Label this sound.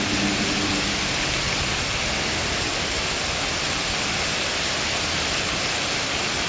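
insects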